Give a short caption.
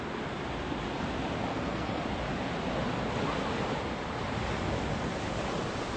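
Small Black Sea waves washing in over rocks and sand at the water's edge: a steady rushing wash of surf.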